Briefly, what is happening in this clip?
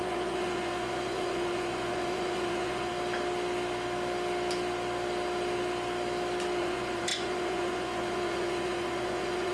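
Benchtop bandsaw running with a steady hum, its blade cutting a small wooden board.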